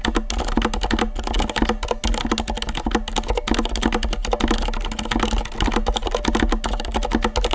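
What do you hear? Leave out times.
Steady, fast typing on a Durgod Fusion mechanical keyboard fitted with Cherry Silent Red linear switches, PBT doubleshot keycaps and an aluminium plate.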